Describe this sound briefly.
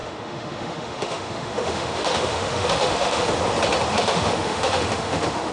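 JR Shikoku 2700 series diesel limited-express train passing.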